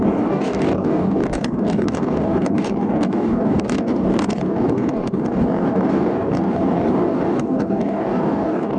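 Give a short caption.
Steady rush of wind and tyre noise from a road bike rolling fast on asphalt, heard through a bike-mounted camera's microphone, with a faint steady hum and frequent small sharp clicks over bumps in the road.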